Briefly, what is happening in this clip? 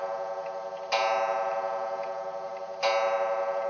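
Franz Hermle & Sons two-train pendulum wall clock striking nine o'clock on its coil gong.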